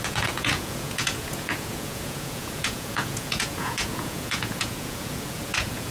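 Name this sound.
paint drips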